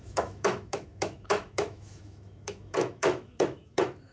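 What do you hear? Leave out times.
Small nails being hammered into the corner of a WPC louvre wall panel.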